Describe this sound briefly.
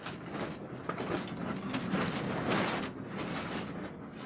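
Rumble and rattle of a moving vehicle.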